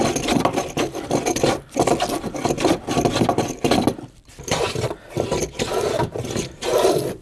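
Small hand plane taking shavings off a maple workbench top with raised walnut inlays and cured epoxy, in repeated strokes with short pauses between them.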